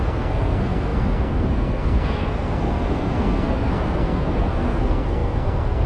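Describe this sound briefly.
Steady wind rush buffeting the microphone, with road and tyre noise, from an electric motorcycle riding at road speed. No engine note is heard.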